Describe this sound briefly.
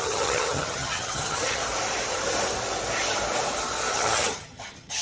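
A notched trowel scraping and combing thinset mortar across the back of a large porcelain tile panel, a steady rasping scrape.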